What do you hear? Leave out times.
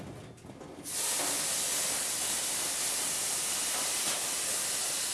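Compressed air hissing steadily from a reverse skipper ball, a duct-cleaning agitation tool whipping about inside a heating duct.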